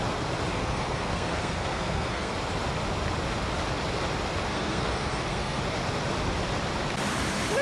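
Mountain river rushing over boulders in small whitewater rapids, a steady, even rush of water.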